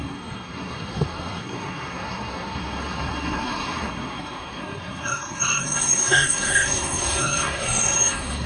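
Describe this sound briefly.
Split-body side-loader garbage truck's engine revving to drive the hydraulic cart tipper as it dumps a cart.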